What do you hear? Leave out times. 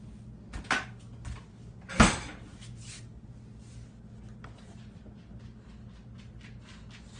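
Knocks and clinks of a stainless steel dog food bowl on a hardwood floor.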